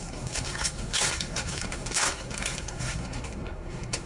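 Stack of 2019 Diamond Kings baseball cards handled and flipped through by hand, card stock sliding and rustling, with two sharper rustles about a second apart near the middle.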